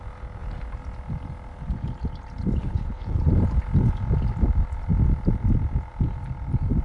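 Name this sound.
wind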